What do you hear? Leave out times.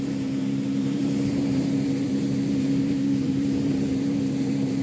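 Small aluminium boat's motor running steadily under way at an even speed, a constant low drone with a hiss of water and wind over it.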